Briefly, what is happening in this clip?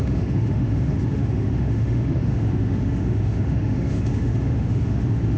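Steady low rumble of an Airbus A350-1000 in flight, heard from inside the cabin: its Rolls-Royce Trent XWB engines and the airflow over the fuselage.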